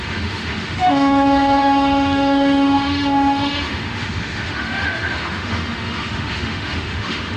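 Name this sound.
electric locomotive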